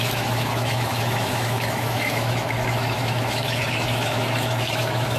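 Water poured steadily from a jug into a pot of simmering stew, a continuous pouring and splashing into liquid. A steady low hum runs underneath.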